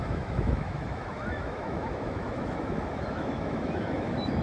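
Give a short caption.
Ocean surf breaking and washing up the beach with wind buffeting the microphone in a gusty low rumble.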